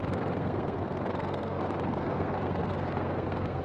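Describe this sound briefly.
Wind buffeting the microphone of a moving motorcycle, with the Yamaha's engine running steadily underneath.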